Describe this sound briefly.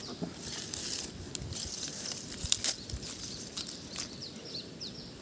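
Outdoor ambience with light rustling and footfalls in dry grass, a few small clicks, and a steady high thin tone.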